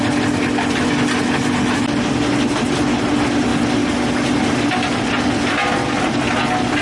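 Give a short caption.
Mobile rock crusher running with a steady low hum.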